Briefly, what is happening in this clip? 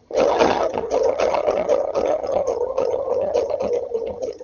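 BERNINA 770 QE sewing machine running a blanket stitch through wool appliqué, a steady motor sound with rapid needle clicks.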